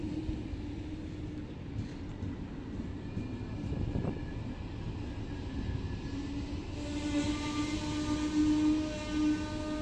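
A ZSSK passenger train of double-deck coaches hauled by a class 263 electric locomotive rolls past with a steady rumble. About seven seconds in, the locomotive draws level and a steady whine of several pitches at once grows louder.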